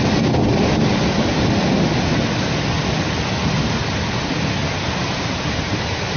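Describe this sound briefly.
Thunder rumbling over a steady hiss of rain.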